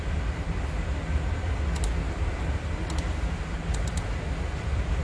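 Computer mouse clicking, mostly in quick pairs every second or so, over a steady low room hum.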